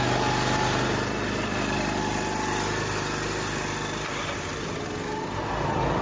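Small petrol engines of gas pressure washers running steadily.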